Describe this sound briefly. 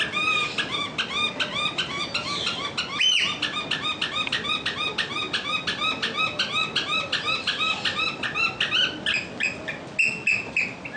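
Eurasian oystercatcher calling shrilly.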